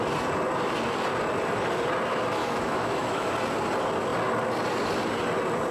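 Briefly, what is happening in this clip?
Steady, loud welding-shop machinery noise: a continuous rumbling hiss with a few faint, steady high whining tones and no distinct knocks.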